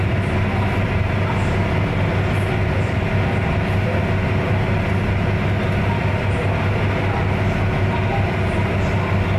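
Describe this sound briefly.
Engine of the small Wakato Maru harbour ferry running steadily underway, a constant low drone.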